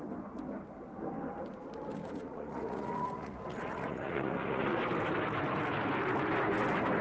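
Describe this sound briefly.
Kawasaki T-4 twin-turbofan jets flying past.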